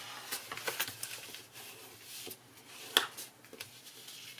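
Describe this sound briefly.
Bone folder rubbing and scraping along the folds of card stock, burnishing the creases flat, with a few sharp taps of card and tool on the wooden tabletop.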